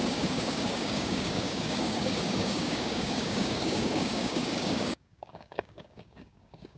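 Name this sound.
blackberries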